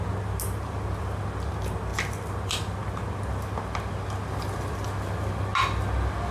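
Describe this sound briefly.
Clear glue-based water slime being pressed, tipped out of its tub and handled, giving about six short wet clicks and pops.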